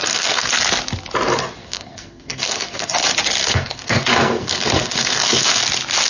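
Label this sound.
plastic wrap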